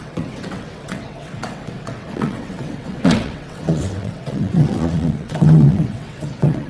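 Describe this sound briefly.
Wax-dipped corrugated cardboard carton being folded and assembled by hand: irregular scrapes, creases and knocks as flaps are bent and pushed into place and the box is set against a wooden tabletop.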